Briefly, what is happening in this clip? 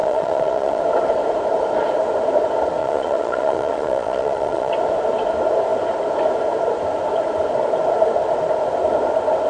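Steady underwater drone of a diving pool heard through a submerged camera, a low, even hum with a few faint held tones above it and a few faint ticks.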